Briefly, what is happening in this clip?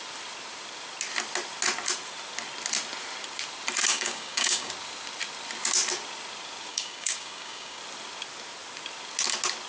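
Ratcheting box-end wrench clicking in short, irregular bursts as it tightens the brake hose bolt on a motorcycle's front brake master cylinder.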